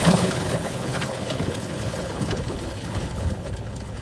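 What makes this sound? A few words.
crawfish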